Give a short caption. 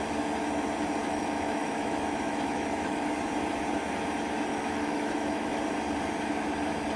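Steady hum and hiss with a few fixed tones, unchanging and without any distinct events.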